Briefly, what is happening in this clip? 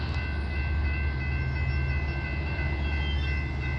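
Grade-crossing warning bells ringing steadily as a high, continuous chime. Under them is the low diesel rumble of an approaching Metra F59PHI locomotive and its train.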